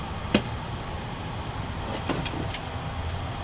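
Steady low hum of fans and equipment in the powered-up space shuttle's flight deck, with one sharp click about three quarters of half a second in and a few faint ticks later.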